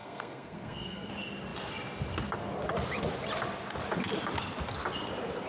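Table tennis rally: the plastic ball clicking sharply off the rackets and the table, several hits a second, starting about two seconds in.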